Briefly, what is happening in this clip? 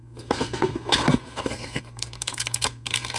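A cardboard Panini Prizm hanger box of trading cards being handled and torn open: two long stretches of crinkling, scraping and tearing with a few sharp clicks between them.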